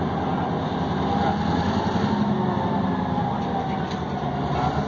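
A vehicle engine idling steadily, with a faint, slightly wavering high whine over it.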